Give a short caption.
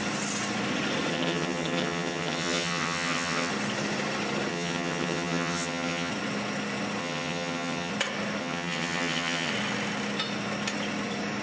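Metal-spinning lathe running with a steady hum while a hand-held spinning bar rubs and scrapes against the rotating sheet-metal dome, with scattered sharp clicks.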